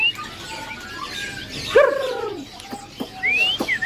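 Many caged songbirds calling over each other: repeated rising whistles, short level notes, and one loud swooping call that arches down about two seconds in.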